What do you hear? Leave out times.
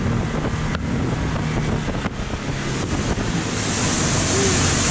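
Small motorboat underway: the engine runs at a steady pitch over the rush of water and wind buffeting the microphone.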